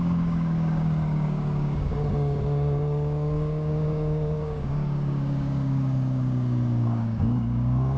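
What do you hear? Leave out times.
Kawasaki Ninja H2's supercharged inline-four engine running under the rider, with wind rush.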